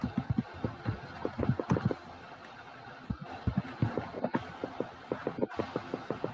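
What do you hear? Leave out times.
Computer keyboard keystrokes, tapped in irregular clusters of a few quick clicks at a time.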